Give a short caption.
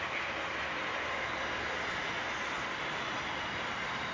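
Freight train wagons rolling past: steel wheels on the rails making a steady rumble, with clicking over the rail joints and a thin, faint wheel squeal.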